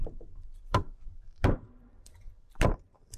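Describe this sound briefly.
Hatchet chopping chunks of apple-tree trunk wood on a hardwood chopping block.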